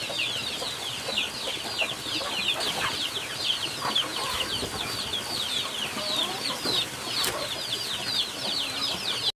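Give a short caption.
Chicks peeping.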